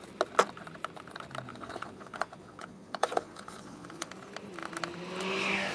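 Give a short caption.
Irregular light clicks and clinks of hand tools on metal screws while a bar in a car's engine bay is unbolted.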